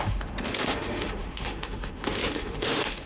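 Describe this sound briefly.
Clear plastic sleeve and tissue paper crinkling in irregular crackles as hands unwrap a planner cover and lift it out of its box.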